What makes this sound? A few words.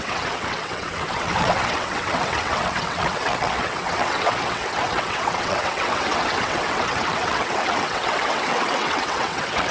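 stream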